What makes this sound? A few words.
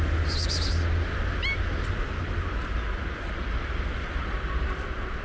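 cat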